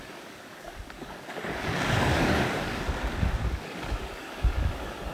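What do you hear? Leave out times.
Small waves breaking on a sandy beach and washing up the shore.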